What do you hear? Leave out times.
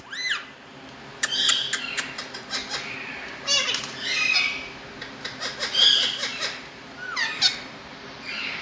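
Indian ringneck parrots (rose-ringed parakeets) calling: a string of squawks, chirps and chatter.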